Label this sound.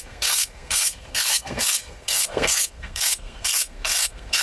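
blade sharpening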